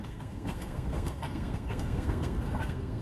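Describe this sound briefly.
Boxcars of a mixed freight train rolling past: a steady rumble of steel wheels on rail, with frequent clicks and knocks as the wheels pass over the rail joints.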